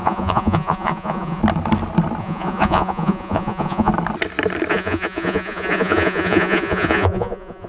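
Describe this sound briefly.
Storm rain pattering and dripping, with many sharp drops tapping close by over a steady wash of rain; the sound changes abruptly several times.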